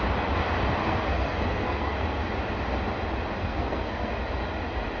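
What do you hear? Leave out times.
Diesel express train running away after passing close by. Its running noise fades steadily as it recedes.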